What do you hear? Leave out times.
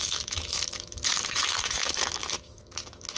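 The wrapper of a Topps sticker packet crinkling as it is torn open and handled, in several rustling bursts.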